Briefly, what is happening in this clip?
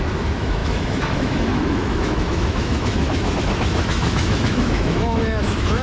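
Freight cars of a long manifest train rolling steadily past, their wheels clicking over the rail joints with a continuous rumble.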